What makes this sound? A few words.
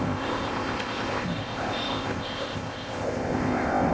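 reversing alarm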